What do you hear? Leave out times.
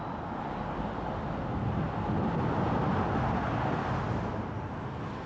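Road noise of a car driving through city traffic.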